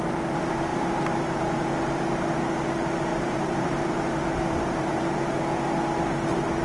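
Steady room tone: an even hiss with a constant low hum, unchanged throughout, and a faint tick or two.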